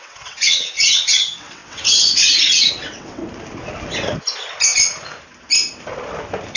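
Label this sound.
lovebird wings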